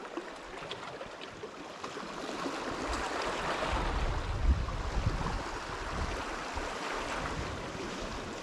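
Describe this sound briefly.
Sea and wind noise: a steady rushing wash of surf.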